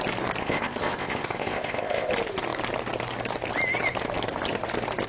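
Audience applauding steadily after a taiko drum performance has ended.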